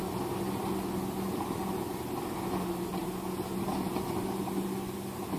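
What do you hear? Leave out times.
Erkunt Nimet 70 tractor engine running steadily under load as it pulls a working square baler, fading slightly as it moves away.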